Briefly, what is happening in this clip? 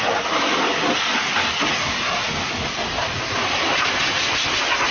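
High-pressure washer jet blasting water and mud off a truck's tyre and steel wheel rim: a loud, steady hiss that swells and dips slightly as the lance is swept across the wheel.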